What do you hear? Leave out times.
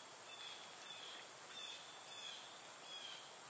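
Outdoor ambience.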